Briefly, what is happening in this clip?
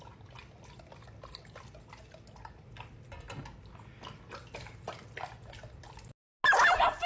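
A golden retriever lapping water from a steel bowl: faint, quick, irregular laps and drips.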